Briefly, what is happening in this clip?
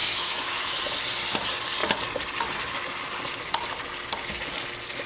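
Chunks of beef sizzling as they brown in a stainless steel skillet, stirred and scraped with a wooden spoon, with scattered light knocks of the spoon on the pan. The sizzle grows gradually quieter.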